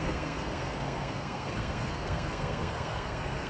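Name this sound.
ambient noise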